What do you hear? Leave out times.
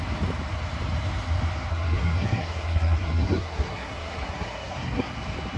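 John Deere 672GP motor grader's diesel engine running under load as the blade cuts and pushes dirt.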